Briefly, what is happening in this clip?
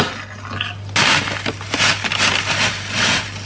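A sharp click.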